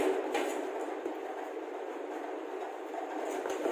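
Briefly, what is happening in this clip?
Cardboard shipping box being handled and turned over on a table.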